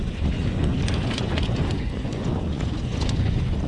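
Wind buffeting the microphone of a mountain bike descending fast, with a few sharp rattles from the bike over rough ground about a second in and again about three seconds in.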